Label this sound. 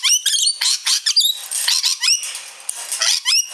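lorikeet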